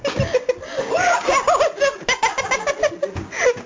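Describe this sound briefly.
People laughing hard close to the microphone, in rapid repeated bursts of giggles and belly laughs.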